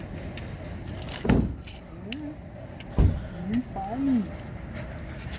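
Two loud knocks about a second and a half apart, from metal conduit being loaded at the back of a pickup truck, with short bits of voice between them.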